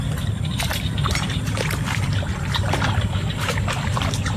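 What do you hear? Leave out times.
Water sloshing and splashing as someone wades knee-deep through flooded brush, with short swishes and clicks, over a steady low rumble.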